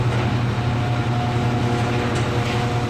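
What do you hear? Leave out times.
Ceiling-mounted rail-drive garage door opener running as it lowers a sectional overhead door: a steady mechanical hum with scattered clicks and rattles.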